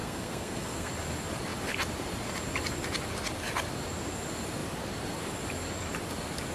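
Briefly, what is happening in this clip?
Night insects calling in a steady high drone.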